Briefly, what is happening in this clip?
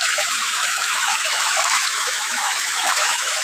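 Shallow rocky stream trickling steadily over stones, growing slightly louder, with a few faint clicks and small splashes as hands grope under the stones in the water.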